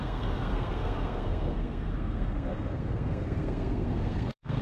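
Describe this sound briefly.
Busy road traffic passing close by: a truck, motorcycles and a tuk-tuk, with a steady engine and road rumble.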